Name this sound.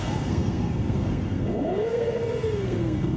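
motorcycles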